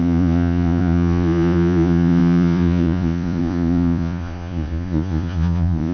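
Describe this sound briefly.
BMW E36's engine heard from inside the cabin, revving up under acceleration and dropping back again and again as the car pulls out of one bend and slows for the next. A few brief knocks stand out along the way.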